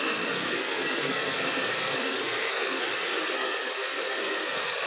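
Handheld electric hair dryer running steadily, blowing on a wet rabbit to dry its fur.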